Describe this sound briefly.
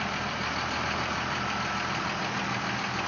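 A 2001 Dodge Ram 2500's Cummins 5.9-litre inline-six diesel engine idling steadily.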